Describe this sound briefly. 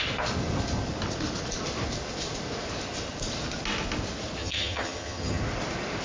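A few short clicks and light knocks from hands working at a desktop PC tower, swapping USB flash drives.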